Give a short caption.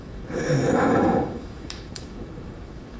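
A soft breathy exhale.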